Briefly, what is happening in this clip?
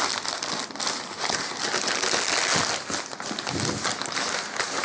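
Plastic postal mailer and inner plastic bag being torn open and crumpled by hand: continuous crinkling and crackling of thin plastic film.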